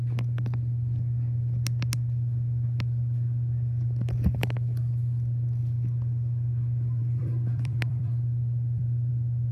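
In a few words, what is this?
laptop speaker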